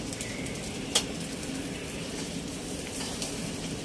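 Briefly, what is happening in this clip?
Marinated mutton sizzling on a wire grill over hot charcoal, a steady crackling hiss with scattered sharp pops.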